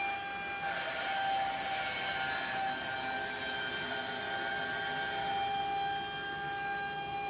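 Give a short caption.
CNC router's liquid-cooled spindle running at 4,000 RPM with a steady whine.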